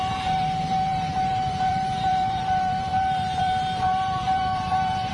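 Railway level-crossing warning alarm sounding one steady high tone, over the low running of idling motorbikes and cars.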